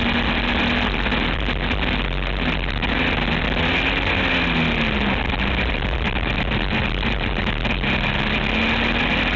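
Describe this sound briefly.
Trike engine running hard at speed, its note rising and falling several times with the throttle and gear changes, under a dense rush of wind noise on the onboard microphone.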